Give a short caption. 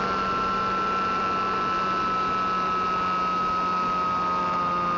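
Motor and propeller of a radio-controlled model Cessna 337 running steadily in flight, heard close from the onboard camera: a loud, steady high whine with lower tones beneath it, over a rush of air.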